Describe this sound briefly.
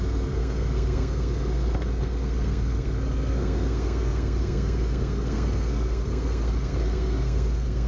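Motorcycle cruising at steady road speed: the engine running evenly under a heavy rush of wind on a microphone mounted low by the front wheel.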